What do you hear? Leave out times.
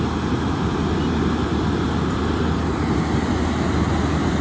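Steady rushing of floodwater pouring through a wadi and over a low crossing.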